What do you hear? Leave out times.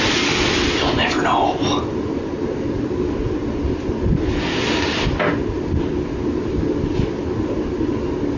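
Plastic gallon milk jugs being handled and moved on a carpeted floor, with a few soft knocks and rustling rushes.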